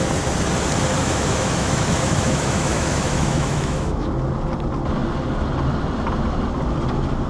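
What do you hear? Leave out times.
Land Rover Defender driving on a wet gravel mountain track, heard from inside the cab: a steady engine and road rumble.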